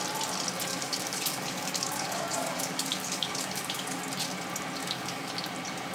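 Egg-coated chicken pieces deep-frying in hot oil in a karahi: steady sizzling with dense crackling pops.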